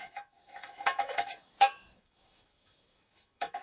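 A metal wrench clinking and scraping against a bolt head and the metal housing of a 1950s Coca-Cola fountain dispenser as it is tried for fit, with short ringing notes. There is a sharp clink a little under two seconds in, a brief pause, then more clinking near the end.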